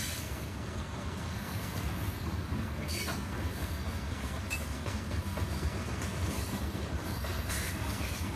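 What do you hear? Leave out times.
Freight cars — tank cars and covered hoppers — rolling slowly past on steel rails with a steady low rumble and clacking wheels.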